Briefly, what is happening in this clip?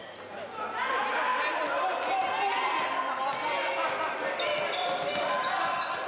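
A basketball bouncing on an indoor court under players and coaches shouting, which echoes in a large hall.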